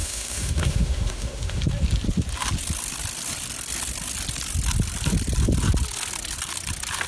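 Bicycle rolling along an asphalt road, with scattered sharp clicks over a high hiss and low rumbling gusts that are loudest about a second in and again near the middle.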